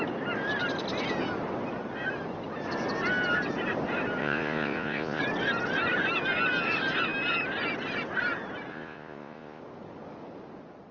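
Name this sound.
bird flock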